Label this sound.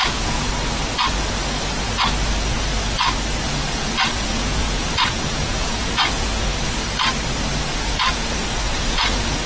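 clock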